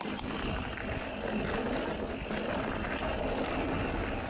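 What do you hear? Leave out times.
Orbea Occam AM mountain bike riding fast down dirt singletrack: knobby tyres rolling over packed dirt and dry leaves, with the bike rattling and clicking over bumps. Wind buffets the unshielded action-camera microphone, adding a low rumble throughout.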